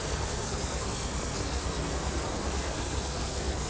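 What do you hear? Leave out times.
Engine-driven lentil threshing machine running under load as plants are fed in. It makes a loud, steady rushing din over a fast, even throb from the engine.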